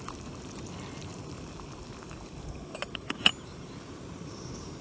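Meva Spark canister gas stove burner running with a steady low roar under a pot of boiling water. About three seconds in, a quick run of sharp metal clinks as the stainless steel lid is set on the pot, the last one loudest.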